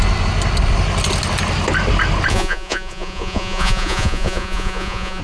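Low, steady rumble of a pickup truck's engine heard inside the cab. A single sharp, loud thud comes nearly two and a half seconds in, and after it the sound drops to a quieter, thinner background.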